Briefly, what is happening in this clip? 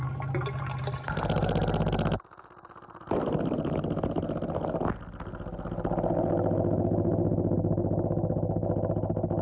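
Whirlpool tub running: a steady mechanical hum with water churning.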